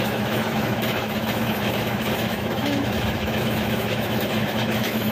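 Steady low hum over an even background hiss, unchanging throughout.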